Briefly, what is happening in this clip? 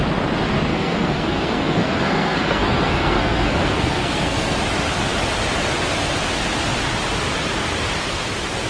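Steady rushing of a tall waterfall, an even wash of falling water with no other distinct sounds.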